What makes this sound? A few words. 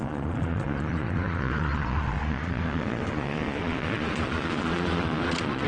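vehicle engine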